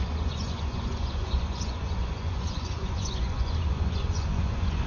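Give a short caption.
Outdoor ambience.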